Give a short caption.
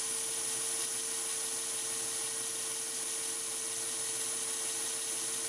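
Mini lathe running, its spindle turning an end mill that cuts a slot along an aluminium bar held in a toolpost vice: a steady motor hum with a high whine and cutting noise.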